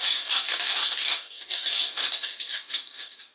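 Foil hockey card pack wrapper being torn open and crinkled by hand: a continuous crackling rustle that stops a little before the end, followed by a faint tick.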